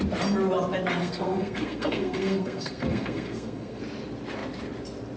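Rubber spatula stirring wet grated-zucchini fritter batter in a glass mixing bowl, with small scrapes and clicks and one sharper knock about two and a half seconds in. Low, indistinct talk in the first half.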